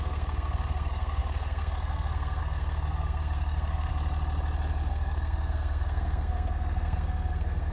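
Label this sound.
truck engine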